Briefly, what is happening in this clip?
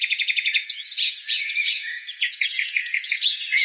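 Small songbirds chirping and twittering almost without pause, many short calls and quick trills overlapping.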